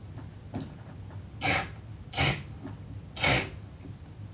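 A rakugo storyteller's mouth-made noodle slurps, miming eating soba: three loud, breathy slurps, each about a third of a second and about a second apart.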